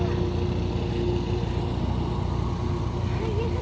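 Steady wind rumble on the microphone over the noise of traffic on the road, with a vehicle engine's hum that weakens after the first second or so.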